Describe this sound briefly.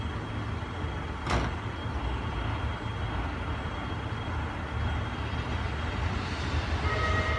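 KiHa 75 diesel railcar's engine idling with a steady low rumble.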